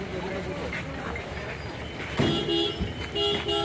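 A vehicle horn honks twice, each blast about half a second long, starting about two and a half seconds in, over the chatter of a crowd.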